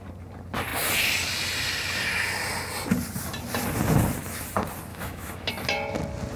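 A steady hiss starts suddenly about half a second in and eases off over the next couple of seconds, followed by light rubbing, a few small knocks and a brief clink.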